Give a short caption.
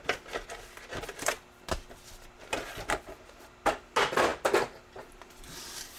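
Foil Panini Prizm basketball card packs being torn open one after another, the wrappers crinkling between tears.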